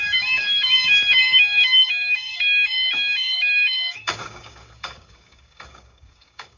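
Level crossing audible warning (yodel alarm): a repeating warbling call that steps between pitches, sounding while the barrier arms come down. It cuts off abruptly about four seconds in, followed by a short rush of noise and a few faint clicks.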